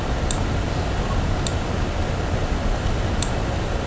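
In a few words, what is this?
computer mouse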